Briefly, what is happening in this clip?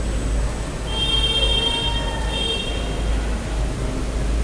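Steady low hum and hiss of background room noise.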